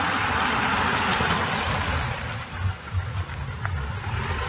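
Toyota sedan driving slowly past on a wet road: its tyres hiss over the wet pavement, and a low engine hum comes up in the second half as it draws close.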